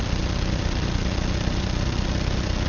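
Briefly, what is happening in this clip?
Automatic gunfire: long, unbroken bursts of very rapid fire, with three brief breaks.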